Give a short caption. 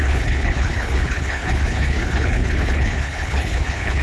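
Bucket truck's engine idling steadily, a low rumble that keeps the aerial lift's boom powered.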